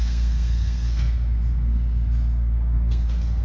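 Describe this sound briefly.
Auto repair shop noise: a steady low hum.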